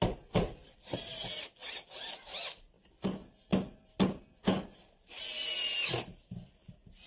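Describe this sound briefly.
Power drill driving screws into wood framing lumber in several short runs with pauses between.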